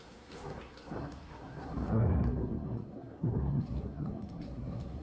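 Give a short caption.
Steady heavy rain falling.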